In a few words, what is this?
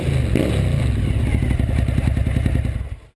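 motorcycle engine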